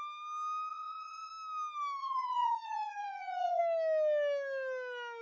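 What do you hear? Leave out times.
Police siren in a slow wail, sounding as a countdown timer's alarm at zero.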